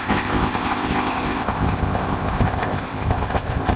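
Motorcycle running at road speed, its engine heard under heavy wind rumble on the rider's microphone.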